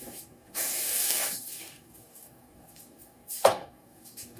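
A tap runs briefly, then a glass drinking glass is set down on the countertop with one sharp clink.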